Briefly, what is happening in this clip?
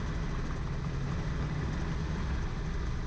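Rotax 582 two-cylinder two-stroke engine of a float-equipped gyroplane running steadily at a constant setting as the craft taxis on the water.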